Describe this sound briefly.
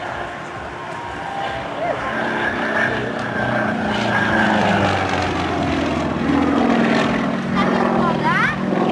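Propeller engine of a single-engine aerobatic plane flying a display, its note rising and falling in pitch as it manoeuvres.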